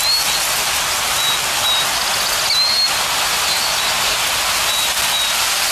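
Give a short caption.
Outdoor nature ambience: a steady, even hiss with a few short, high bird chirps scattered through it.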